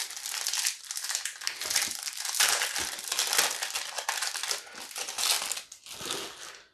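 Clear plastic wrapping crinkling and crackling as a stack of game cards is worked out of it, the noise stopping about six and a half seconds in.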